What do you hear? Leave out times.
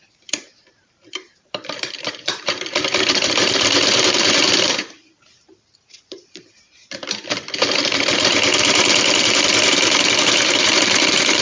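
Black straight-stitch sewing machine running in four steady stitching runs with short pauses between them as it sews a seam a presser-foot's width in from the edge of a shirt collar band. A few light clicks come before the first run.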